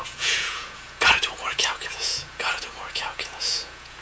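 A man laughing softly under his breath in breathy, whispered puffs, with a sharp click about a second in.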